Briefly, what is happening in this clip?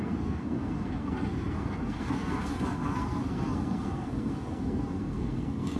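Norfolk Southern mixed freight train moving slowly: a steady low rumble of the train rolling on the rails.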